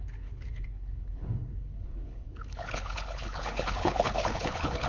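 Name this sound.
water splashing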